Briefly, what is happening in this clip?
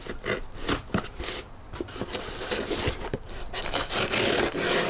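Folding knife slitting the packing tape on a cardboard shipping box, with cardboard scraping and rubbing as the box is held and turned. It starts after a moment of silence and goes on as a run of short scratchy strokes.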